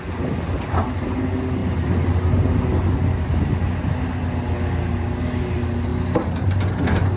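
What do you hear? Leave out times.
Large hydraulic excavator working: the diesel engine runs steadily under load, its note shifting a few times, with sharp clanks and knocks from the digging now and then.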